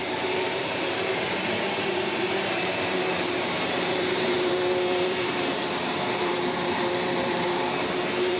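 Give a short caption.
Sanyo SC-A7AX 1200 W bagged upright vacuum cleaner running steadily while being pushed back and forth over carpet, its motor hum wavering slightly in pitch with each stroke.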